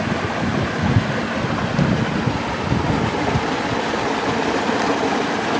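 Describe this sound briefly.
Water rushing and splashing steadily along the hull of an electric solar-powered catamaran under way.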